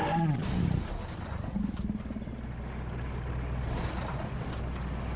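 Motor vehicle noise with a steady low hum, opening with a short falling tone.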